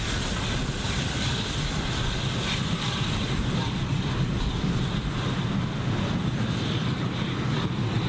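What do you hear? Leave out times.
Three-cylinder Peppercorn A1 Pacific steam locomotive 60163 Tornado passing at speed with its train, a loud steady rumble and hiss of exhaust and running gear.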